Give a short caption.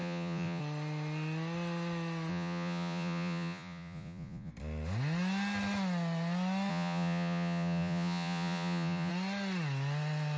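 Large professional two-stroke chainsaw cutting into the base of a thick dead pine trunk, its engine held high under load.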